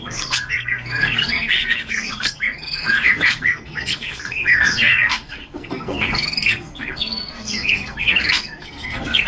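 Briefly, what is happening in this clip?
Pet cage birds, budgerigars and crossbills, chirping and chattering together: a continuous stream of many short overlapping chirps, squawks and warbling calls.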